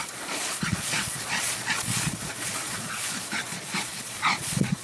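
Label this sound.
dog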